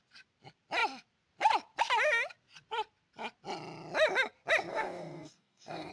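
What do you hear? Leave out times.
Small dog barking in short, separate barks.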